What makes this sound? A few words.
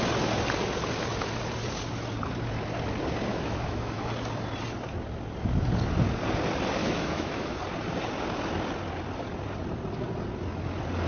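ocean waves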